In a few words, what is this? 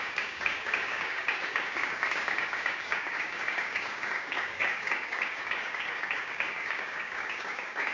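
applause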